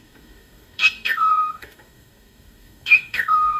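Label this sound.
cockatiel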